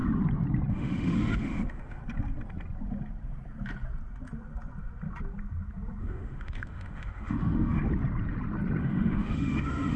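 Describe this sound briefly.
Scuba diver breathing through a regulator underwater.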